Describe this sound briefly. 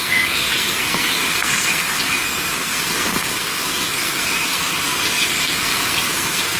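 Forest ambience: a steady hiss with scattered short bird chirps and a few faint clicks.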